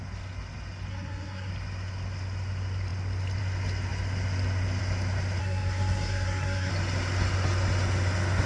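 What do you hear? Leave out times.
DE10 diesel locomotive hauling passenger coaches.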